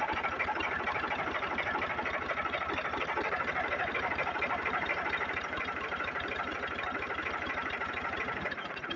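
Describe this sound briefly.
New Holland 480 tractor's diesel engine running steadily with a fast, even firing beat as it drives.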